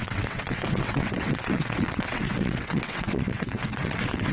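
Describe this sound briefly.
Strong wind buffeting the microphone.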